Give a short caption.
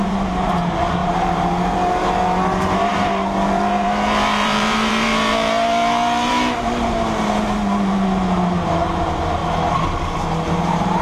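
Citroen Saxo race car's four-cylinder engine heard from inside the cabin at racing pace, its revs repeatedly climbing and falling.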